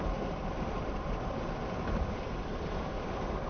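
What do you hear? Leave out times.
Wind buffeting the microphone under the hiss of heavy rain in a thunderstorm. The sound changes abruptly several times as the shots cut.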